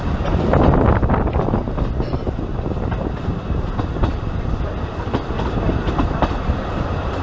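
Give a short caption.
Narrow-gauge passenger train running along the track, heard from an open carriage window: a steady rumble with the wheels clicking over the rails throughout.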